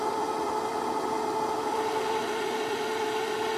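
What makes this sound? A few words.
loudspeaker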